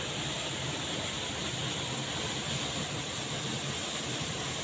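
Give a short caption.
Waterfall pouring into a rocky pool.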